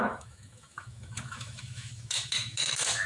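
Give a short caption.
A box spanner clinks and knocks against a motorcycle's oil drain plug bolt as the bolt is undone, in a few irregular sharp metal clicks.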